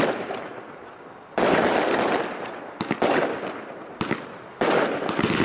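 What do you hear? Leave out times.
Fireworks display.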